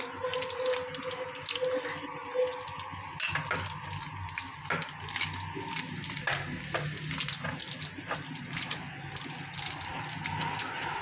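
A hand kneading and squeezing raw beef mince, bound with egg and sauce, in a steel bowl: irregular wet squelches and squishes, with a few sharper clicks scattered through.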